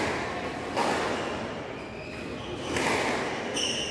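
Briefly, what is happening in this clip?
Squash rally: the ball thuds off rackets and walls, and shoes squeak on the wooden court floor, over steady hall noise.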